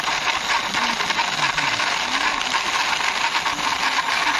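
Plastic toy double-decker bus pushed by hand along a rough concrete wall top: its wheels rolling with a steady, gritty crackling rattle.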